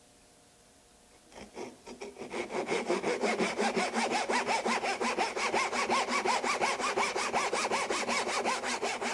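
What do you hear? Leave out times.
Hand saw cutting dovetails in a wooden board, keeping to the waste side of the knifed line.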